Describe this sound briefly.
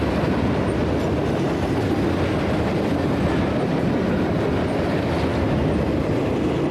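Freight cars of a passing Norfolk Southern train (boxcars, gondolas and tank cars) rolling by close at hand: steel wheels running steadily on the rails with a clickety-clack over the joints.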